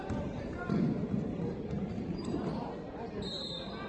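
Gymnasium crowd voices with a basketball bouncing on the hardwood court, echoing in the large hall. A brief shrill tone sounds near the end.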